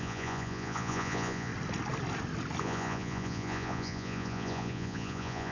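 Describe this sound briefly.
Water sloshing and splashing steadily as a person wades knee-deep through floodwater.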